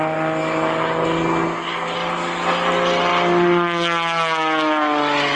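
Extra 300SHP aerobatic plane's piston engine and propeller running hard through a tumbling maneuver, the engine note wavering in pitch and dropping about four and a half seconds in.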